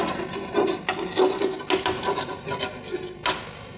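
Chalk writing on a blackboard: short scratchy strokes broken by sharp taps of the chalk against the board, the loudest taps about two and three and a half seconds in.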